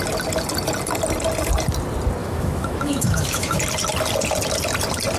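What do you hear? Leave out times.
Red wine pouring from a glass bottle into a wine glass, a steady glugging trickle.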